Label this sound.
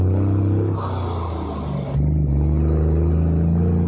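truck engine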